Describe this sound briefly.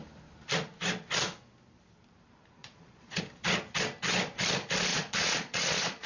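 Hand socket ratchet clicking as it tightens the rear shock's mounting bolt. A few single clicks first.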